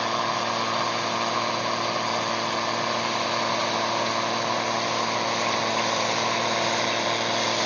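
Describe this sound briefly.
Combine harvester running steadily while cutting and threshing soybeans, its engine and machinery growing gradually louder as it approaches.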